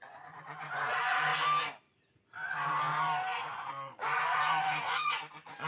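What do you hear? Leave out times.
A small flock of white domestic geese honking repeatedly, loud bouts of calls broken by short pauses.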